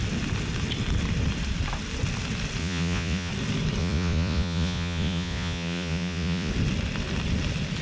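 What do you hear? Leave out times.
Meat sizzling in a pot on a portable gas camping stove.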